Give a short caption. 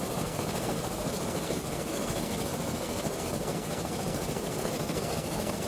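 Steady drone of a helicopter in flight, heard from inside the aircraft, with a faint high whine above it for part of the time.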